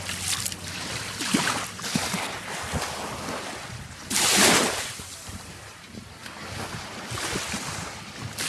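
Wind buffeting the microphone over surf at the water's edge, with louder rushes of noise about halfway through and again near the end.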